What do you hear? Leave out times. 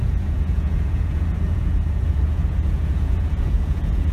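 Steady low rumble of a car driving on a paved road, engine and tyre noise heard from inside the cabin.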